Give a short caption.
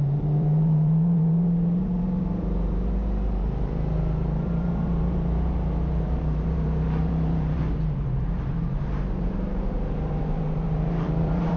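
A 1970 Plymouth Cuda's 426 Hemi V8 running on the road, heard from inside the cabin. The engine note is mostly steady.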